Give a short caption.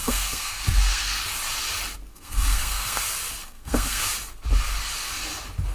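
Fabric and foam stabiliser rustling and rubbing as a patchwork pocket is handled and smoothed on a cutting mat, in irregular bursts with soft bumps.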